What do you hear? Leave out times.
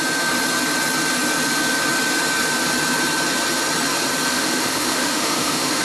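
Homemade vacuum cleaner driven by a 12 V DC exhaust fan in a plastic jar, running steadily and sucking air through its hose with a rushing sound and a steady high whine from the fan.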